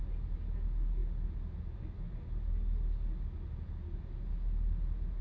Gatwick Airport (LGW), West Sussex, UK - train drone
London Gatwick aiport, train station. engine ideling, heavy drone in train
(Sony PCM D50, OKM2 binaural)